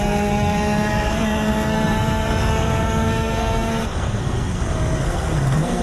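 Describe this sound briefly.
A racing kart's engine at full throttle, heard from on board.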